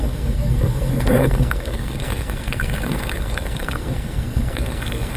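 Muffled low rumble of moving water heard from a camera submerged in a stream, with one louder knock or splash about one and a half seconds in and scattered small clicks after it.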